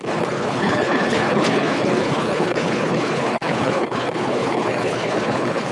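Steady background rumble of a busy public place, with one sharp click right at the start.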